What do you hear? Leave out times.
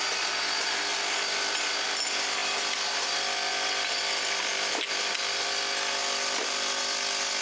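Bottle filling and capping machine running: a steady mechanical whir of motors and feeders with several constant tones, and a few sharp clicks from the bottles and parts.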